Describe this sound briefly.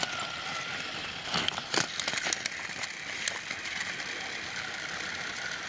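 Battery-powered Trackmaster toy train motor whirring along plastic track with a thin steady whine, joined by the clicks and clatter of plastic trucks.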